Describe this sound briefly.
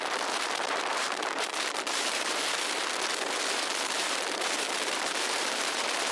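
Motorboat under way.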